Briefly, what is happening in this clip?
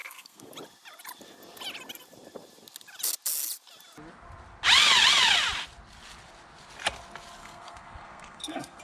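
Cordless drill with a socket spinning rusted flange bolts off the base of a fire hydrant in short runs.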